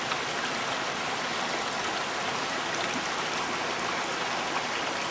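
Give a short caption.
Shallow mountain stream flowing over rocks and sand.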